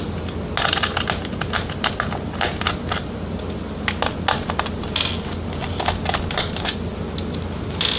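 Small Phillips screwdriver backing out the laptop hard drive's mounting screws: irregular light clicks and taps of metal on metal and plastic, with two short scraping sounds about four and a half and seven and a half seconds in.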